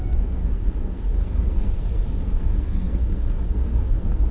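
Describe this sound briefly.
Low, steady rumble of a vehicle's engine and tyres on a snowy road, heard from inside the cab at slow speed.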